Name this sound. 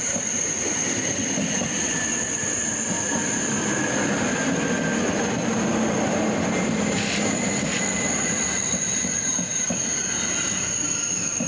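train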